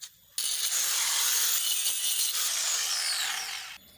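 Hand angle grinder grinding on the steel rear axle, cutting at a welded bracket so it can be moved. The grinding starts abruptly about half a second in, runs for about three and a half seconds, and dies away shortly before the end.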